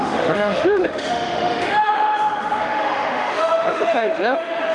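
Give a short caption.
Basketball game sounds in a gym: a ball bouncing on the hardwood floor during play, under continuous unclear voices from players and spectators.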